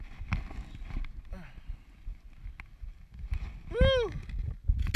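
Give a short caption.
Wind buffeting and rustling on a paratrooper's body-mounted camera during the last of an MC-6 parachute descent.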